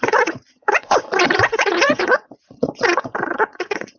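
A voice played back fast, pitched up into rapid, unintelligible chatter.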